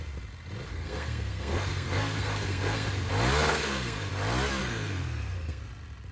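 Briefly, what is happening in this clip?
BMW F750GS 853 cc parallel-twin engine breathing through an Arrow Maxi Race-Tech slip-on exhaust and link pipe, revved in several quick throttle blips whose pitch rises and falls.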